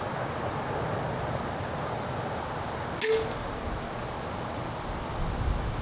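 An 80 lb pistol crossbow fires once, about three seconds in: a single sharp snap of the released string and limbs with a brief ringing twang.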